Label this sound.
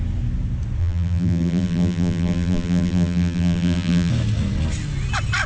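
engine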